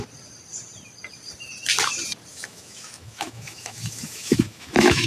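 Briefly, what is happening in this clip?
Footsteps crunching through dry leaf litter and brush, with irregular crackles and snaps.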